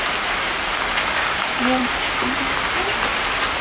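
Light rain falling on foliage: a steady hiss with scattered small drop ticks. A voice murmurs briefly about two seconds in.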